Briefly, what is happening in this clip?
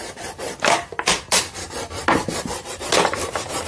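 Kitchen knife sawing through a thin clear plastic bottle: a fast run of scraping strokes, with louder sharp strokes now and then.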